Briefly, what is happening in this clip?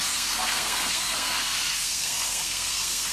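Compressed-air spray wand hissing as it blows oil undercoating into the inside of a pickup's tailgate, mostly air with a little product. It sprays in two long bursts.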